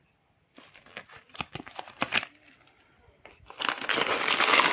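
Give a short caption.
Clear plastic bags of Lego parts crinkling as they are handled.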